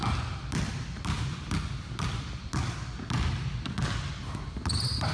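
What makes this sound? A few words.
basketball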